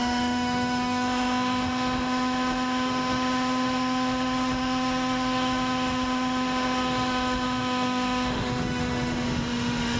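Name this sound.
motorcycle engine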